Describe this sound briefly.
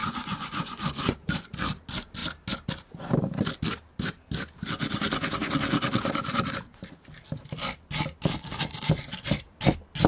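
Hand wire brush scrubbing rust and old paint off the steel parts of an antique hand drill in fast back-and-forth strokes.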